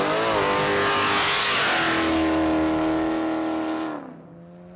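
Dodge Challenger's V8 revved hard and held at high revs during a burnout, with the hiss of spinning rear tires. The engine note climbs, holds steady, then falls away sharply about four seconds in as the car pulls off.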